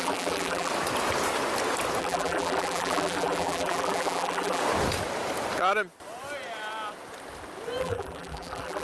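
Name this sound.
river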